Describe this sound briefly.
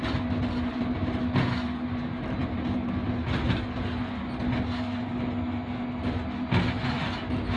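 Moving train heard from inside the cab of a GEU-40 diesel-electric locomotive: a steady engine drone with a constant hum, and scattered clicks and knocks from the wheels and rails.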